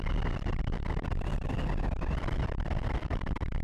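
Wind rumbling steadily over the microphone of a Yamaha FZ-S V3 motorcycle riding through traffic, with the engine running underneath and a faint steady high whine.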